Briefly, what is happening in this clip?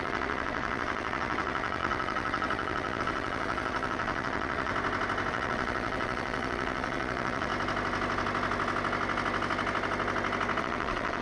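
Pasquali 996 tractor's air-cooled Lombardini LDA 672 diesel running steadily under load, driving a Galucho rotary tiller through the soil.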